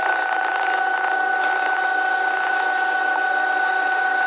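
A steady high-pitched whine runs throughout, with light clicks and scratches, busiest in the first second, from a single-edge razor blade being handled and scraped on windshield glass to lift off cured windshield-repair resin.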